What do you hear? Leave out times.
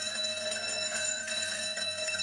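Electric burglar-alarm bell ringing continuously at a steady level, with no pauses.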